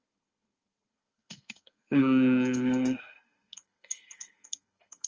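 Computer keyboard typing and clicking, in scattered sharp clicks. A steady pitched tone about a second long, louder than the clicks, sounds between them.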